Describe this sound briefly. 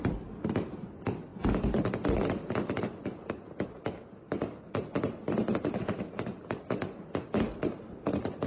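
Aerial fireworks going off in a rapid, continuous barrage.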